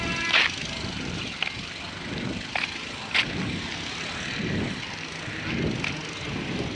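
Road vehicle noise: a heavy low rumble that swells and fades, with scattered rattling clicks and a brief high-pitched tone near the start.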